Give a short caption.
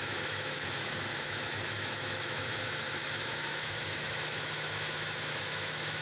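Small electric food processor grinding ricotta. First come a few clicks and knocks as the lid and motor unit are fitted.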